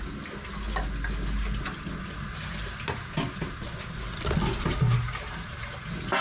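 Kitchen sounds: a wooden spatula knocking a few times against a metal plate as peeled boiled eggs are pushed off into a pot of tomato sauce, over water running from a tap, which rushes louder near the end.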